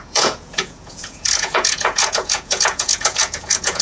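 Ratchet wrench clicking in a quick, uneven run of about six clicks a second as a 14 mm motor mount nut is turned off, after one louder click about half a second in.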